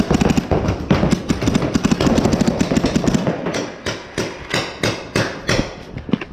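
Paintball markers firing in fast strings of shots, about eight to ten a second, then slowing to scattered single shots, with paintballs smacking against the inflatable bunker.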